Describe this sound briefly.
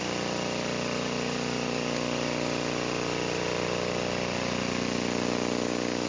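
A steady low droning hum made of several held tones, with a slight swell now and then.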